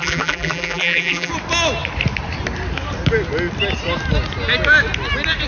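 Scattered shouts and calls from young footballers and spectators, short high-pitched voices rather than continuous talk, over a steady low rumble, with a few sharp knocks.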